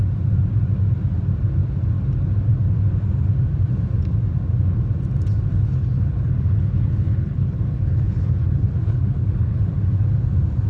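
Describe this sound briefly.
A steady low rumble of room background noise with no distinct event standing out; light pencil strokes on paper are at most barely present.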